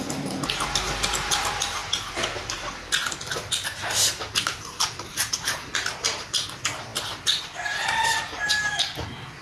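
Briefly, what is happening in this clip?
Close-miked chewing of boiled pork intestine, a rapid run of crisp crunches and wet clicks.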